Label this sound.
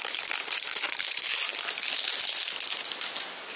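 card pack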